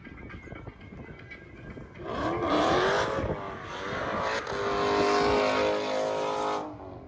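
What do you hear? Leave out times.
A car doing a burnout: its engine is revved hard again and again, the pitch rising and falling, while the rear tyres spin on the pavement.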